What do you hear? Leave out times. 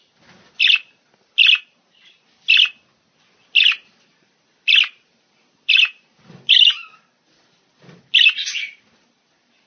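Budgerigar calling: a short scratchy burst.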